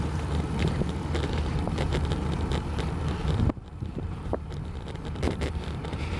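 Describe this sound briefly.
Wind buffeting the microphone of a bicycle-mounted camera, with steady road and tyre rumble as the bike climbs a hill road.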